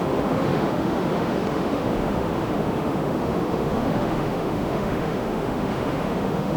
San Isidro lighthouse, wind SW 20 km/h
San Isidro lighthouse is located near Punta Arenas in Chile. It’s the southernmost lighthouse on the mainland continent. Lit in 1904, it’s part of a chain of eight century old lighthouses placed along the shores of the Strait of Magellan.
Punta Arenas, Región de Magallanes y de la Antártica Chilena, Chile, 16 March 2019